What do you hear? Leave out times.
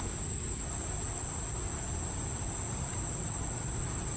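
Insects droning: one steady, high-pitched, unbroken tone over a low rumble.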